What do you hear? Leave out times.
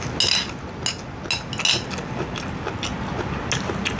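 Close-miked chewing and mouth smacking.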